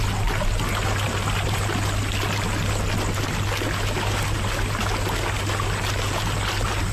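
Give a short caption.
Water sloshing and splashing around an angler standing in the lagoon as he releases a large Jullien's golden carp.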